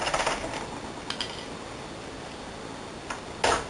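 Small metallic clicks and scraping of a lock pick working the pins of a TESA T60 euro cylinder, dense in the first second, then a few faint ticks and one loud, sharp click near the end.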